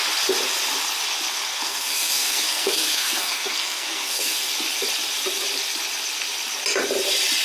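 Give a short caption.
Pork and mustard greens sizzling as they fry in a kadai, stirred with a metal ladle. A steady sizzle runs throughout, with a few sharp clinks of the ladle against the pan.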